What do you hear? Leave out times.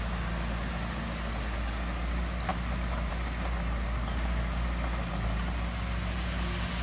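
Diesel engines of a small crawler bulldozer and a dump truck running steadily under load, with a few sharp knocks as the dozer works loose soil and rock.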